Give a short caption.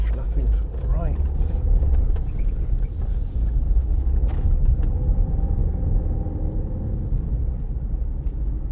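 Car interior while driving: a continuous low engine and road rumble.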